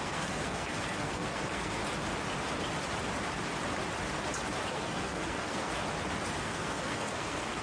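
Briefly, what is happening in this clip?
Steady heavy rainfall, a dense even hiss of drops with scattered sharper ticks.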